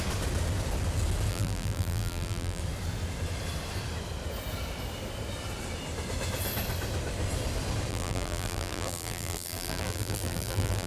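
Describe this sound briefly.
Double-stack intermodal container train rolling past, its well cars' wheels making a steady low rumble on the rails, with a few brief high-pitched wheel squeals.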